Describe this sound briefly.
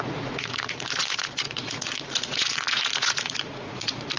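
Crinkling and crushing of an instant ramen packet's plastic wrapper as it is handled and opened, in irregular crackly stretches.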